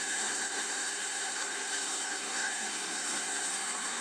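Stage fog machine running, its electromagnetic fluid pump buzzing steadily under a hiss of fog. It is making smoke but still spitting out unvaporised fog fluid along with it.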